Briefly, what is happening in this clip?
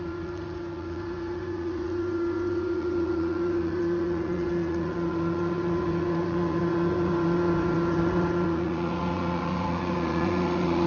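Corley circle sawmill running.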